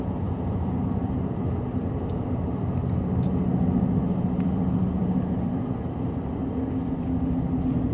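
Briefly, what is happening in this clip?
Steady low hum of a car, heard from inside the cabin, with a few faint light clicks.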